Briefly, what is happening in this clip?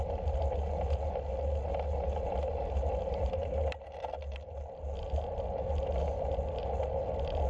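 Steady wind and road noise picked up by a camera mounted on a moving road bike, with a constant rushing sound and a low rumble.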